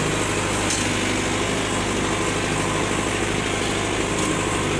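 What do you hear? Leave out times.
Kubota MU5502 tractor's 50 hp diesel engine running steadily under load while pulling a plough, with occasional short clicks and knocks over it.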